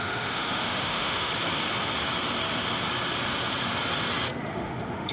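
Steady hiss of compressed air from chain hoists lifting a jet engine. It cuts off abruptly near the end, followed by a few sharp clicks.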